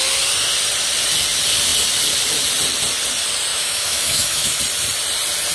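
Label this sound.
angle grinder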